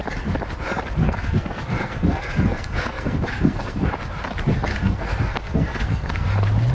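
A runner's own footfalls on a gravel path, a quick even beat of about three strides a second, picked up by a body-worn camera. A low steady hum comes in near the end.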